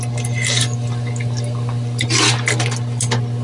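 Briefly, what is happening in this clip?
Metal ladle moving in sauce in a metal wok, with a few faint clinks and soft wet sounds as the sauce is taken up and tasted. A steady low hum runs underneath.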